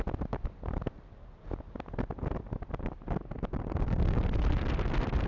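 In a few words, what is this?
wind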